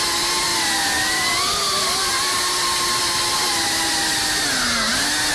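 GEPRC Cinelog 35 FPV cinewhoop's brushless motors and propellers whining, as picked up by the camera mounted on the drone. The pitch rises and falls with the throttle and dips low about four and a half seconds in.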